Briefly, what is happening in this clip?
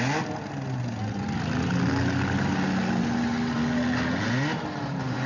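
Several front-wheel-drive demolition derby cars' engines running and revving at once, their pitches overlapping and rising and falling as the cars manoeuvre for hits.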